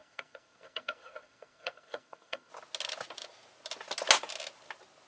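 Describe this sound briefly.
Clicks and rattles of hands working on the dashboard plastics and instrument cluster of a 2010 Chevrolet Captiva.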